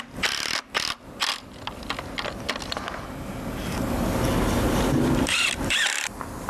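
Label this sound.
impact driver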